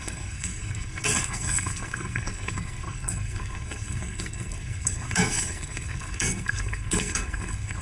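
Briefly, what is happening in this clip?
Koesisters bubbling in a pan of boiling sugar syrup spiced with cinnamon sticks, cardamom pods and naartjie peel, making a steady sizzling fizz. A metal slotted spoon clinks sharply against the pan several times as the koesisters are lifted out.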